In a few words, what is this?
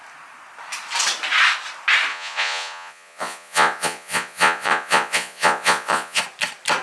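knife chopping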